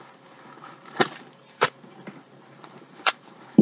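Handling of a bag being emptied: three faint, sharp clicks and taps, a second or so apart, as small items come out of its front pocket.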